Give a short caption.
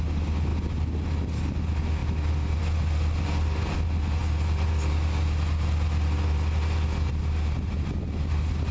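Steady low engine hum with the hiss of a high-pressure water wand spraying a semi-truck's wheels.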